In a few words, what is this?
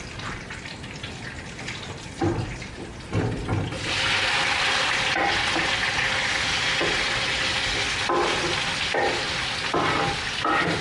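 frying pan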